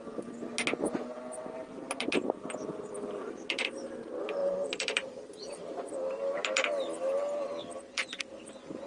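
Sharp knocks of a small hammer tapping fired bricks down into mud mortar to set them level, about a dozen irregular taps, often in quick pairs.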